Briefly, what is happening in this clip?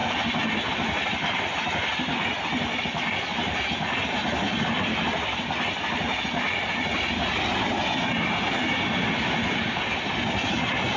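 Rajdhani Express passenger coaches passing close at high speed: a loud, steady rush and rumble of wheels on rails.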